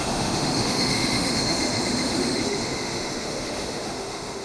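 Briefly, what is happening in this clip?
Insects singing steadily from the trees in a shrill, even drone.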